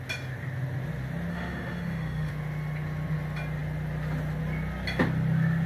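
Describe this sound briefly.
Pot of ginger and lemongrass tea at a rolling boil on the stove.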